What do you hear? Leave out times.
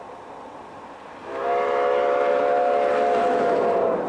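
Steam locomotive's chime whistle, several notes sounding at once.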